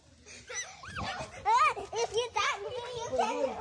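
Young children's excited high-pitched cries in play, starting about half a second in: a run of short calls that rise and fall in pitch, loudest near the middle.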